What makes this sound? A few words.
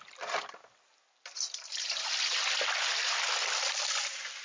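water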